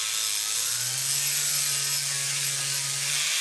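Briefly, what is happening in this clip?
Jeweller's rotary tool spinning a polishing wheel against the inside of an 18ct gold ring band.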